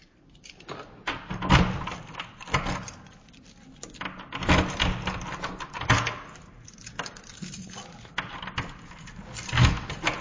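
A bunch of keys on a lanyard jangling and clicking against a door's lock and handle, with several sharp metallic clacks.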